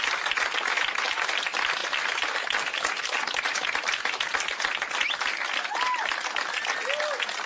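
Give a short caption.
Audience applauding and cheering to welcome a band on stage, with a few short shouts among the clapping.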